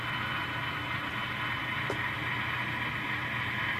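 N scale Tier 4 GEVO model locomotive creeping at speed step two: a steady hiss with a low hum, and one short click about two seconds in.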